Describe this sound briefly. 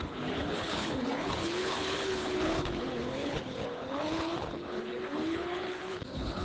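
Drift car's engine revving hard, its pitch rising and falling repeatedly as the throttle is worked, over the squeal of tyres spinning and sliding sideways.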